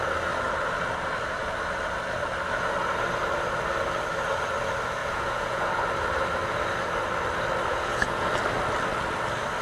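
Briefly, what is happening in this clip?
AquaPro 1/2 HP convertible jet pump running steadily, building water pressure in its tank.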